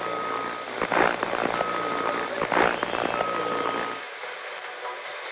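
Radio static: a steady hiss carrying three evenly spaced beeps, each about half a second long, with two louder crashes of noise between them. About four seconds in, it gives way to a narrower hiss with a faint voice in it.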